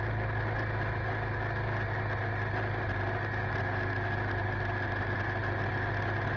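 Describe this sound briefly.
Suzuki V-Strom 650's V-twin engine running at a steady cruise, heard close from the crash bars along with wind and road noise.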